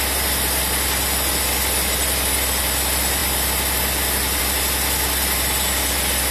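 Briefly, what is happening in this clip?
Large band sawmill running and cutting through a big teak log, a steady low hum of the machine under an even hiss of the blade in the wood, unbroken throughout.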